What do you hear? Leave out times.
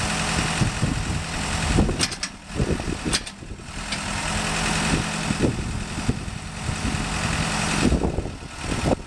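Case 580 Super M backhoe's 3.9-litre four-cylinder turbo diesel engine running, its level rising and falling.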